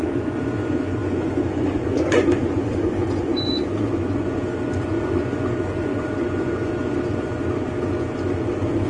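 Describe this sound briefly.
A pot boiling on a stove, a steady bubbling and hiss, with a few short sharp clinks of pots or utensils scattered through it.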